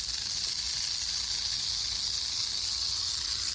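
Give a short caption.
Diamondback rattlesnake shaking its raised tail rattle: a continuous high buzzing hiss that holds steady without a break, the snake's defensive warning.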